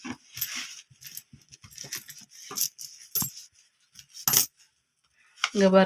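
Metal coins clinking and sliding against one another as they are handled on a cloth, with paper banknotes rustling. The sound comes as short, scattered clinks, the sharpest about four and a half seconds in.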